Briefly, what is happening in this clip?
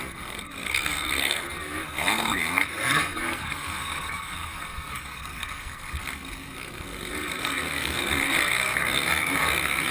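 Dirt bike engine revving hard and easing off again and again as it is ridden round a motocross track, its pitch rising and falling with throttle and gear changes. Heard from a helmet-mounted camera, with wind buffeting the microphone underneath.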